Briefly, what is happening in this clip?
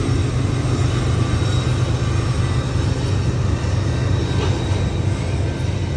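Freight train rolling past: a steady, loud rumble of wheels and cars on the rails.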